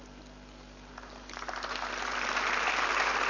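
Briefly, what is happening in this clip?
A faint low hum.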